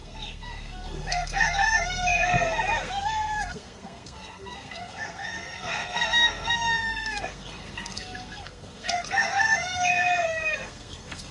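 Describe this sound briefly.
Roosters crowing.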